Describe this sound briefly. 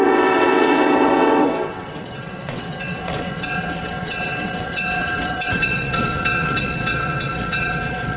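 EMD diesel locomotive horns.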